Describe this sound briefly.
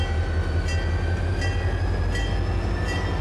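A diesel locomotive's engine runs with a steady low rumble as it creeps up to a grade crossing.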